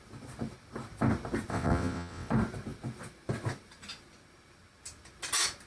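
Metal bar clamps being handled and tightened around a glued-up wooden wheel blank: a series of knocks and clicks of metal jaws and bars on wood and bench, then a short scrape near the end.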